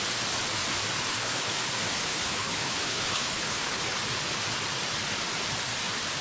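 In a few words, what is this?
stream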